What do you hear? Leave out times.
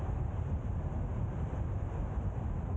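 Steady road and engine rumble of a car driving, heard from inside the cabin.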